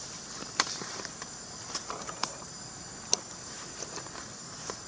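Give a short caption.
Insects buzzing in a steady, high, even chorus, with scattered sharp clicks over it.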